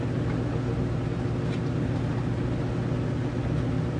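A steady low machine hum throughout, with a faint click about two seconds in.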